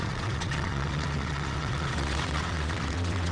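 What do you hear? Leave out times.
IMCA stock car's V8 engine heard from inside the cockpit while racing, loud and continuous, its note fading and swelling a few times as the throttle comes off and goes back on.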